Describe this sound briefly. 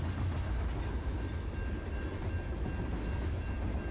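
Freight cars of a long mixed freight train rolling past: a steady rumble with the clickety-clack of steel wheels over the rail joints, and a thin steady high tone running under it.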